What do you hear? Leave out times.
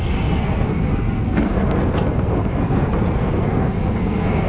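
Wind buffeting a GoPro HERO9's microphone while riding a road bike, a steady low rumble.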